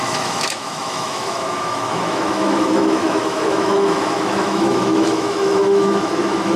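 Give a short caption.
Cincinnati metal shaper running, its ram stroking back and forth as it cuts a cast iron bar.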